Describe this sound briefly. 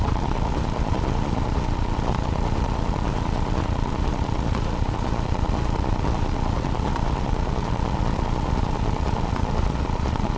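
A steady, even mechanical hum with faint constant tones, unchanging throughout.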